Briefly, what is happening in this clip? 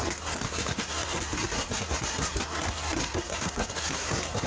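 Motorboat running at speed with wind buffeting the microphone: a dense, continuous crackling rush over the steady low drone of the boat's motor.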